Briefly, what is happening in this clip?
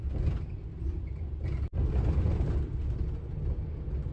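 Cabin sound of an Alexander Dennis Enviro400H diesel-electric hybrid double-decker bus on the move: a steady low rumble of drivetrain and road.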